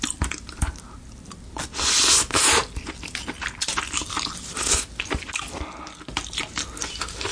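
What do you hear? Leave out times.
Close-miked eating of steamed snow crab: wet chewing and crunching, with clicks and scrapes of chopsticks working meat out of the crab leg shells.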